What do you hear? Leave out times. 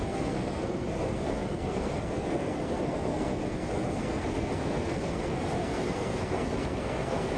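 Short-track stock car's engine running hard at racing speed, heard from an onboard camera on the car under heavy wind and road noise.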